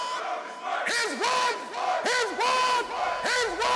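A group of men shouting a chant in unison: short calls about once a second, each sweeping up and then holding one steady pitch.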